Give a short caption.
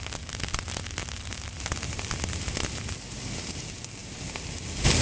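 Wood and charcoal fire crackling.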